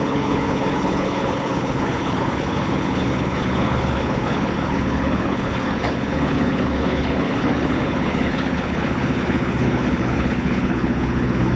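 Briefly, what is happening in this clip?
Diesel engine of a heavy-haulage transport rig running steadily as the oversize load passes close by.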